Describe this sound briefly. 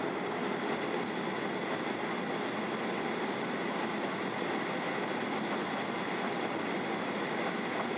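Steady cabin noise inside a Boeing 737-800 on approach with flaps extended: an even rush of airflow and engine noise with a faint high whine over it.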